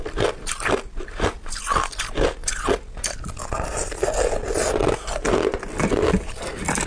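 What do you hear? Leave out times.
A person biting and chewing white ice, loud and close: a dense, irregular run of crisp crunches as the ice breaks between the teeth.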